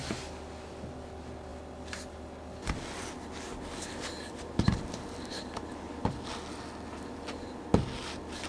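Kitchen work sounds: about half a dozen light knocks and clinks of utensils or containers being handled, the loudest near the end, over a steady low hum.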